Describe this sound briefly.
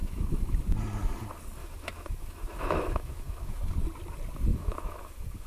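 Wind buffeting the microphone on a small wooden boat at sea, with water lapping and splashing against the hull.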